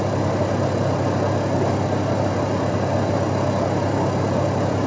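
Engine idling: a steady low hum.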